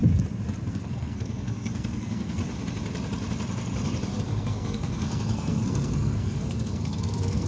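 Car driving slowly on a rough road, heard from inside the cabin: a steady low rumble of engine and tyres, with a thump about a third of a second in.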